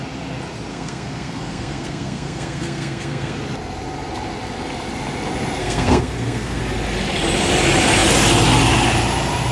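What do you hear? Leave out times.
Expressway traffic going past: several vehicles' engines and tyres swell and fade in turn.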